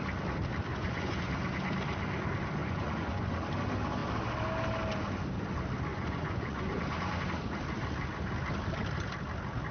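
GMC Sierra 2500 plow truck's engine running steadily at low speed in first gear, with the hiss of the Meyer plow blade pushing ice-pellet snow along the driveway.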